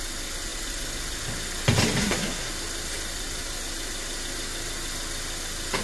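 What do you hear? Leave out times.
An engine idling with a steady low hum.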